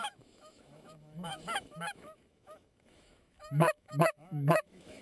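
Geese honking: short calls in small groups, with the loudest three close together about three and a half seconds in.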